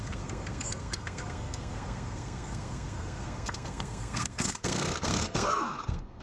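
Cordless impact wrench driving in a hand-started bolt on a car's front wheel hub, running in short choppy bursts for about two seconds near the end, its whine falling as it stops, over a steady workshop background noise.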